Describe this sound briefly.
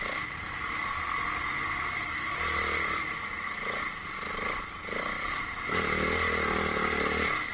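Dirt bike engine running as it is ridden along a trail, the sound shifting irregularly with throttle and terrain.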